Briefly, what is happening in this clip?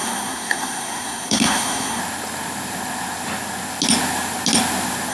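About five or six faint, sharp computer pointer-button clicks, spread out with pauses between them, as tabs of a web page are clicked through. Near silence in between.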